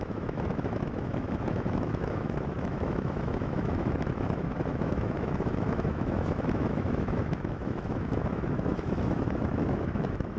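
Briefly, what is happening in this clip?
Wind buffeting the microphone of a camera mounted outside a moving car, mixed with steady tyre noise on a wet road.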